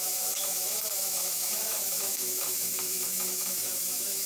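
Chicken, vegetables and scrambled egg sizzling in a hot pan on high flame as a spatula stirs and mixes them, with a few sharp clicks of the spatula against the pan.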